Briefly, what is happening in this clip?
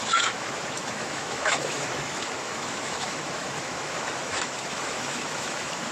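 Stream water running steadily.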